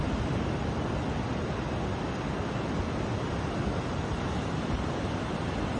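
Ocean surf breaking in a steady wash, with wind rumbling on the microphone.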